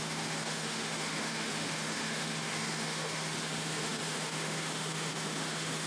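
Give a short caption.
Bobst Media folder-gluer running at production speed, folding and gluing envelope gift card holders.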